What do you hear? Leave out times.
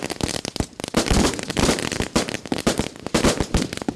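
Aerial fireworks going off in a rapid, continuous barrage of bangs, many bursts overlapping, with only brief lulls.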